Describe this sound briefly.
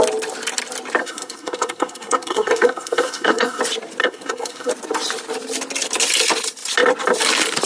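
Hands rubbing and pressing a sheet of self-adhesive vinyl wallpaper onto a tabletop: scratchy rubbing and crinkling of the plastic film with small taps and clicks.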